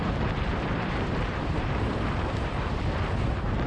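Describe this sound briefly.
Heavy wind buffeting on the microphone of a camera carried on a galloping racehorse, a loud, steady rumble with no let-up.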